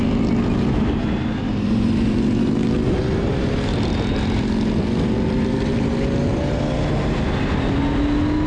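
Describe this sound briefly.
Motorcycle engine pulling away from a stop and accelerating through the gears, its pitch rising several times in a row, over road and wind noise.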